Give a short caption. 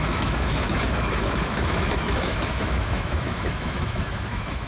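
Passenger train cars rolling past, the wheels clicking over rail joints.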